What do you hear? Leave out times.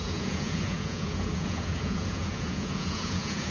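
Double-stack intermodal container train rolling past steadily, a continuous loud rumble and clatter of the well cars' steel wheels on the rails.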